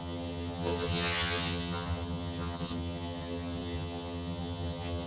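Brief splash of water about half a second in, as a hooked tilapia is lifted from the pond at the bank, followed by a quick cluster of sharp clicks near the middle.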